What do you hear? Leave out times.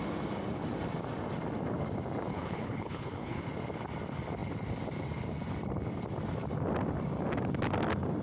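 Wind buffeting the microphone over the steady running of a moving vehicle's engine.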